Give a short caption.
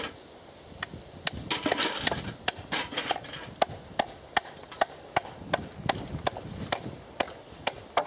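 Hand hammer driving nails into wooden fence poles and rails.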